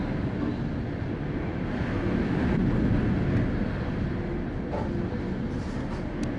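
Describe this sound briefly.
Strong typhoon winds gusting through trees.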